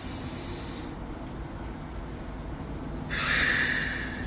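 Controlled yoga breathing (7-6-7 breath): a soft breath drawn in through the nose that ends about a second in, then, about three seconds in, a slow breath blown out through the lips lasting over a second.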